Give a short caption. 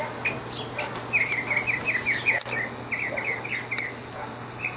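Small birds chirping in several quick runs of short, falling notes, over a steady low hum.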